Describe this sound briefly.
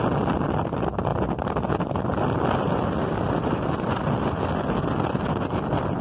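Wind and road noise rushing past an open car window at highway speed, mixed with the steady running of vintage intercity coaches' diesel engines close alongside.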